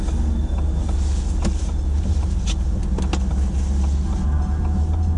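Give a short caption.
Low, steady rumble inside a car cabin, with a few faint clicks and taps.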